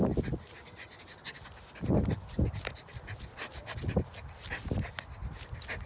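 A dog panting close by, with irregular footsteps on grass and handling thumps; the loudest thump comes about one and a half seconds in.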